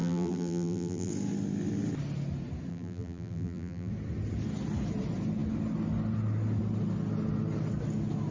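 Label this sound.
vehicle engine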